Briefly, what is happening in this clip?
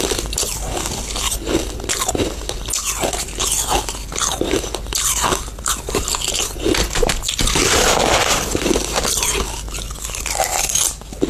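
Close-miked crunching and chewing of icy frozen food: many crisp cracks as mouthfuls of ice break between the teeth.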